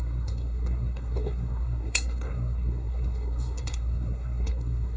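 Eating noises: faint chewing and small scattered clicks as fingers pick at baked chicken on a plate, with one sharper click about two seconds in, over a steady low hum.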